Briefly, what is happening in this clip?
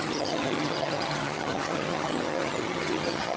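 Small birds chirping.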